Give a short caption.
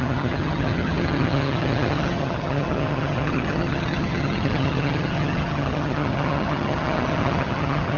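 Motorcycle taxi heard from on board while riding in traffic: a steady, loud mix of engine and road noise.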